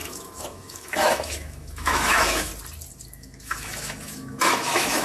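A hand mixing oily, spice-coated lemon pickle in a large aluminium pot: wet squelching swishes in three separate strokes, the last one the loudest.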